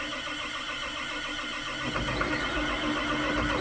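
CAT C6.4 ACERT diesel being turned over by its electric starter without firing: a steady starter whine with an even rhythmic pulse. It is a long crank because the fuel system is unprimed, with air drawn into the low-pressure side past the leaking fuel primer pump's O-ring.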